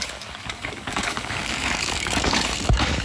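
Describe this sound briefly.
Downhill mountain bike on a rough dirt trail.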